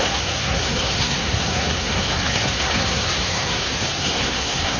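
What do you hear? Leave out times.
Heavy rain falling steadily in a storm, with many scattered sharp drop impacts on surfaces.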